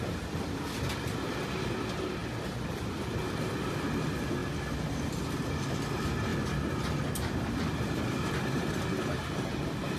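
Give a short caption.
Freight train wagons rolling past close by: a steady rumble with the clickety-clack of wheels over rail joints and faint high ringing above it. The sound grows a little louder.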